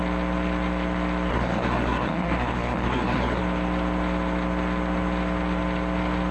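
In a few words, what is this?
hum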